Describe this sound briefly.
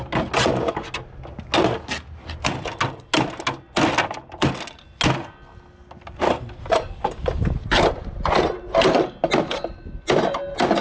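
Repeated hatchet blows chopping into a table saw's motor and wiring inside its plastic housing to cut the wires and knock the motor loose.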